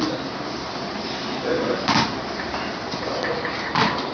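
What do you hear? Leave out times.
Tennis ball thrown around a tiled room, hitting the floor and wall: three sharp knocks.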